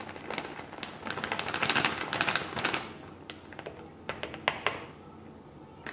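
Shredded cheddar cheese poured and shaken from a plastic zip bag into a bowl of chili: the bag crinkles while the shreds fall in a rapid run of light ticks. The ticks are thickest around one to two and a half seconds in, then thin out to a few scattered clicks.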